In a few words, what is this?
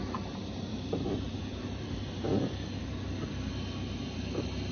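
truck engine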